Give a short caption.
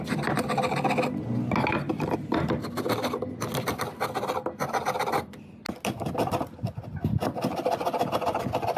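Hand wood chisel paring and scraping the waste from lap-joint notches in wooden boards, a run of short scrapes and light knocks.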